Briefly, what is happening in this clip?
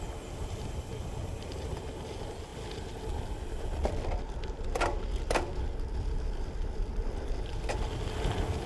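Wind rushing and buffeting over a handlebar-mounted action camera's microphone, with the tyres of a gravel bike rolling on the road during a descent.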